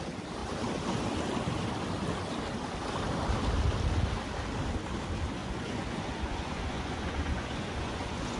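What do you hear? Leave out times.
Small waves washing and breaking against shoreline rocks.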